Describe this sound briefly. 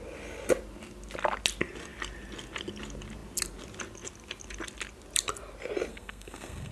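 Close-miked chewing and crunching of milk-soaked, chocolate-filled cereal pillows eaten by the spoonful, in many short irregular crackles. Now and then a metal spoon clinks against the glass bowl with a brief ring.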